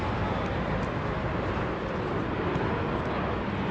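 Steady outdoor background noise: a dense, even rumble and hiss with a few faint ticks.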